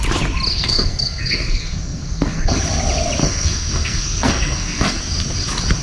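Insects chirping: a few short high chirps in the first second or so, then a steady high-pitched buzz that sets in about a third of the way through, over a low rumble and scattered clicks.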